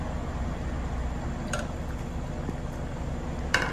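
A metal pot and wooden spoon at work as boiled purslane is scooped out of the pot into a simmering pan of stew. A knock comes a little before halfway and a louder clink near the end, over a steady low hiss.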